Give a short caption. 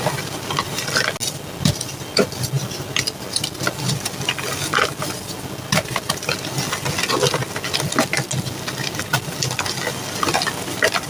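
Soft gym chalk blocks and powder being crushed and squeezed by hand, crumbling and crunching.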